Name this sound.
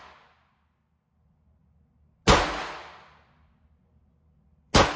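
gunshot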